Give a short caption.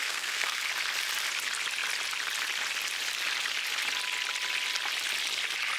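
Whole chickens deep-frying in a wide kadai of hot oil: a steady, dense sizzle.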